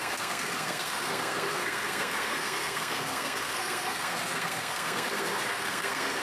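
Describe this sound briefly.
An O27 tinplate toy train runs past on the track loop.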